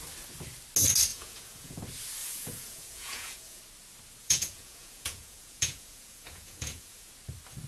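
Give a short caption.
Casino chips clicking and clacking as they are handled and stacked.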